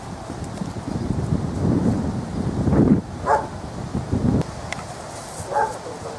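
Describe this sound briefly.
Wind buffeting the microphone in gusts.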